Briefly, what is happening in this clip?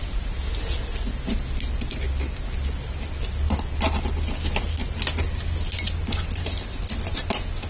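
Small metal parts of a Citroën 2CV ignition points-and-condenser assembly being handled and fitted into their housing.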